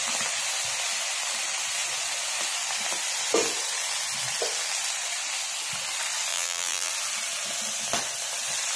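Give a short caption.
Chopped tomatoes frying in hot oil in a nonstick pan: a steady sizzle.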